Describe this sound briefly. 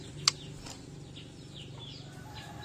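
Young white-rumped shama fluttering and hopping about a wooden-barred cage: wing flaps and several sharp knocks as it lands on perches and bars.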